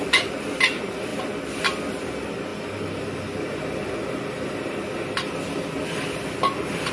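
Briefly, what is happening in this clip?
Steel ladle stirring in a wok of simmering sauce, scraping and knocking against the metal in scattered clicks over a steady cooking hiss.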